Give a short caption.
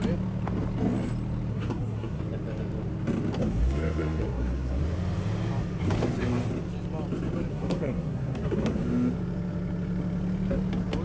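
Jeep Cherokee XJ engine running on an off-road trail.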